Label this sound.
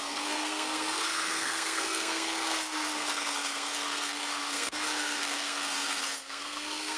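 power tool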